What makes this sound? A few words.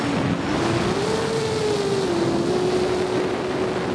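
drone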